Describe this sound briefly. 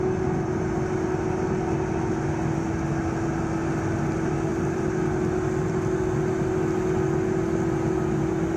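Krone Big X 1100 self-propelled forage harvester chopping maize, with a Massey Ferguson 8730 tractor and trailer running alongside. A steady engine and machine drone with a constant hum, growing slowly louder as they come closer.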